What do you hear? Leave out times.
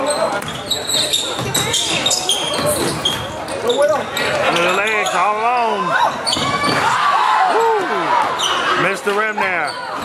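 Basketball bouncing on a hardwood gym floor during play, repeated knocks of the dribble, with voices calling out on the court, echoing in a large hall.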